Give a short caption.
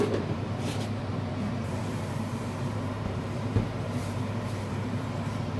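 Steady low hum, with a few light clicks and rustles as a plastic container lid and plastic bags are handled.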